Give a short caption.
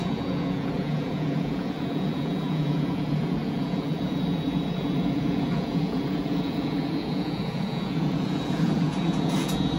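Tronxy X5SA 3D printer printing at speed: its stepper motors whir in changing pitches as the print head and the Zesty Nimble remote extruder move, over a faint steady high whine.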